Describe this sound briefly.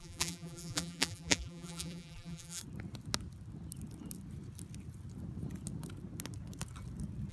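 Wood fire in a Dakota fire hole crackling, with irregular sharp pops over a low steady rush, as it burns up after being fed fresh wood.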